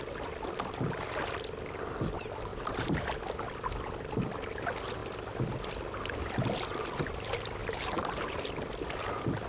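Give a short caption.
Kayak paddle strokes in shallow water from an Emotion Stealth Angler 11 fishing kayak.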